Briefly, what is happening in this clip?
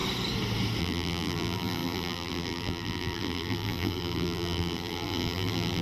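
Engine running steadily with a low hum.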